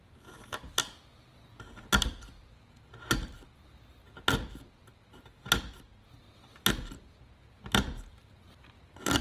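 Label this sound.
saw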